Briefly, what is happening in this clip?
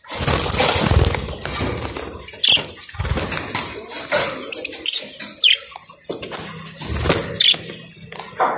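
Caged budgerigars and lovebirds flapping their wings in several short bouts as they fly and land on perches, with a few short, sharp high chirps in between.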